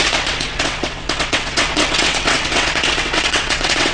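A string of firecrackers crackling in rapid, irregular pops, over a steady low electrical hum.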